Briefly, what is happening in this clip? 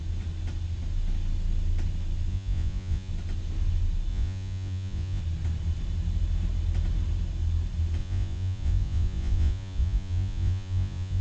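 Double-decker bus heard from its upper deck while driving: a loud, steady low rumble of engine and road noise.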